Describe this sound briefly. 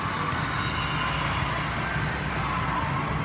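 Volleyball rally in a large hall: voices of players and spectators over steady hall noise, with sharp smacks of the ball being hit.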